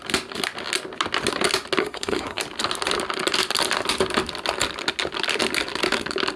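Thin clear plastic packaging crackling and crinkling in rapid, irregular clicks as an action figure is pried out of its tight-gripping plastic housing.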